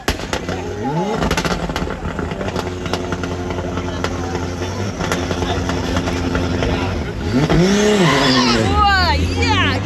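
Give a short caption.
Drift car engine revving hard up and down over and over as the car slides, with sharp cracks scattered through it and tyre noise under the engine.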